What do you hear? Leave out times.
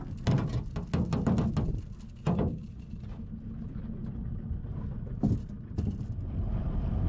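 Irregular knocks and clunks in an aluminium dinghy.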